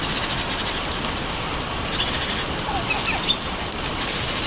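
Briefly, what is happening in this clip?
Wild turkeys pecking birdseed off pavement: many short, irregular beak taps, with a few brief soft turkey calls, over a steady background hiss.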